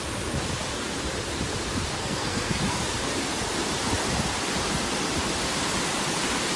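Ocean surf breaking and washing onto the beach in a steady rush of noise, with wind buffeting the microphone.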